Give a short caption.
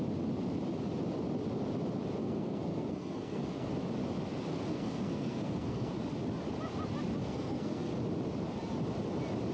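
Wind buffeting the microphone over ocean surf breaking on a rocky shore: a loud, steady low rush with no breaks.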